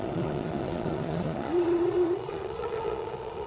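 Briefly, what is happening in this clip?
Atlas metal lathe running while a large twist drill in the tailstock chuck drills into 2-inch hex stock.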